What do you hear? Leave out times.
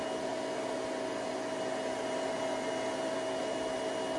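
Hoover Celebrity QS canister vacuum running steadily while vacuuming carpet: an even rush of air with a steady motor whine.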